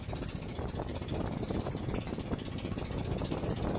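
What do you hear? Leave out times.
Outrigger fishing boat's engine running steadily with a rapid knocking beat, heard on board.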